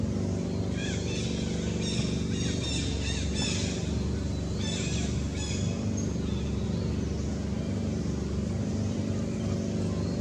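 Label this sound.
macaque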